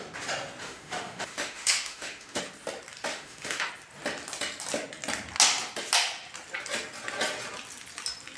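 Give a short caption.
Hand tools scraping and sanding a plaster ceiling: quick, irregular rasping strokes of a putty knife and sanding pad on the surface.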